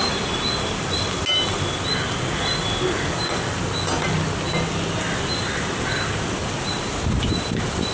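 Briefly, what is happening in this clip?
Cauliflower pieces deep-frying in hot oil in a kadai: a steady sizzle.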